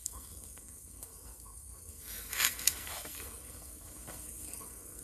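Steady high-pitched insect drone, with a brief rustle and snap of leaves and branches about two seconds in as fruit is reached for in the tree.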